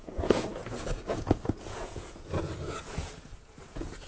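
Cardboard scraping and rustling in irregular bursts, with small knocks, as a tightly fitting boxed figure is worked out of a cardboard shipping box.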